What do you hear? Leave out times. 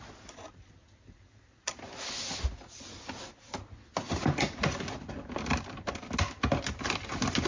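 Long fingernails tapping and scratching on a cardboard advent calendar as its paper doors are pressed in and torn open: a dense run of crisp clicks, taps and crinkles.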